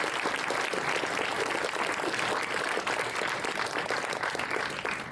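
Audience applauding: dense clapping from many people that dies away near the end.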